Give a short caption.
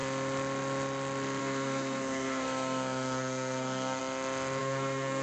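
Electric motor and pusher propeller of a HobbyKing Bix3 RC plane buzzing steadily in flight, picked up by the onboard camera.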